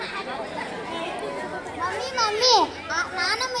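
Children's voices talking and calling out, with one high voice swooping down in pitch a little past the middle.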